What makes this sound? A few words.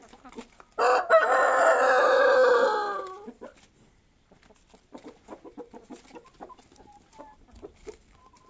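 chicken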